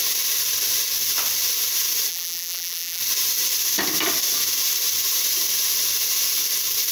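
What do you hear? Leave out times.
Sliced onion sizzling in hot oil in a stainless steel pan, a steady hiss.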